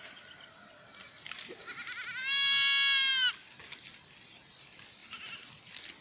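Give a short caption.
Miniature goats bleating.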